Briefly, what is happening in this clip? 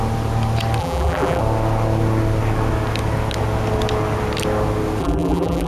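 Aircraft engine drone overhead: a steady, even hum made of several tones whose pitch drifts slowly as the plane passes.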